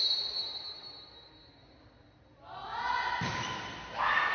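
A referee's whistle blows once, a single high shrill tone that rings on in the large gym and fades. About three seconds in, players call out and a volleyball is struck with a thump.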